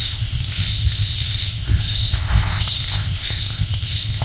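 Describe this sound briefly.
Frogs and insects calling.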